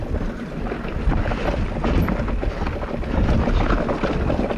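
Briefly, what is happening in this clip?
Focus SAM² mountain bike descending a rocky trail: tyres rolling over dirt and stones, with frequent irregular knocks and rattles from the bike as it hits rocks.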